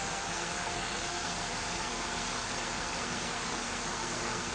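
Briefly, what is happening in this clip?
Steady room noise: an even hiss with a faint low hum underneath.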